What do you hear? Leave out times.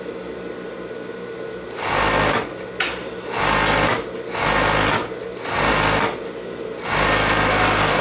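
Industrial overlock (serger) machine running in five short bursts as a sleeve seam is sewn on knit fabric, the last burst the longest. A steady low hum runs between the bursts.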